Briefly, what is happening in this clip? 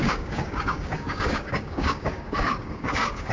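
A loaded freight train of open-top steel wagons passing close by: a steady rumble and rasping hiss of wheels on rail, broken by a constant run of irregular clicks and clatters as the wheelsets cross the track.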